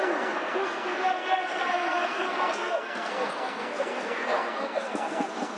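Many voices of spectators and players talking and calling out at once in a gymnasium hall, overlapping into a steady hubbub with no single voice standing out.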